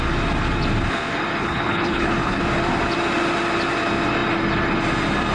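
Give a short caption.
Heavy machine's diesel engine running steadily under load, a motor grader at work.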